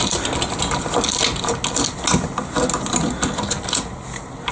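Small screwdriver backing out the screws that hold a circuit board to a plastic toy-grade RC truck chassis: light, irregular clicks and ticks of metal on plastic.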